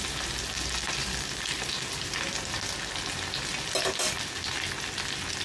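A coated piece of rohu fish frying in hot oil in a small kadai: a steady sizzle with scattered crackling pops, and a louder burst of crackles about three and a half seconds in.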